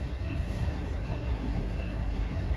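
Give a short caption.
BNSF intermodal freight train's well cars, loaded with trailers and double-stacked containers, rolling past on steel wheels: a steady heavy rumble of wheels on the rails.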